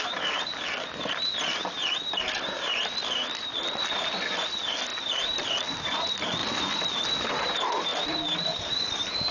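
High-pitched squeak from a rolling pedal go-kart, its pitch wavering about three times a second, the cycle slowing and the squeal going steady near the end. A sharp knock about seven seconds in.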